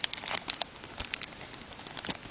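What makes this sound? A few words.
card pack wrapper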